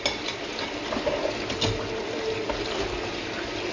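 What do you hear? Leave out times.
Dishes and cutlery clattering as they are washed at a kitchen sink and set in a dish rack, a handful of sharp clinks and knocks scattered through, over a steady hiss.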